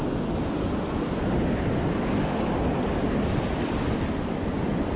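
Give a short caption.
Ocean surf breaking and washing up a sandy beach, a steady roar with wind buffeting the microphone.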